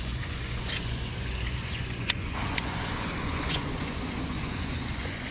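Wind buffeting the microphone: a steady low rumble and hiss, with a few short sharp clicks over it.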